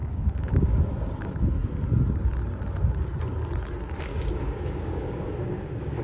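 Low rumble of wind buffeting a handheld camera's microphone while walking across a parking lot, with scattered light clicks on top.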